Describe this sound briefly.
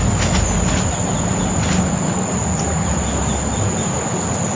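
Insects giving one steady high-pitched drone over a low steady rumble.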